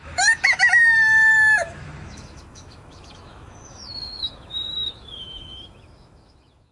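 A rooster crowing once, loud: a rising start and then a held note lasting about a second and a half. A few seconds later comes a faint, high call that falls in pitch.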